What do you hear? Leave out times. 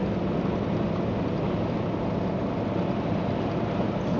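Semi truck cruising at highway speed heard from inside the cab: a steady low engine drone over tyre and road noise.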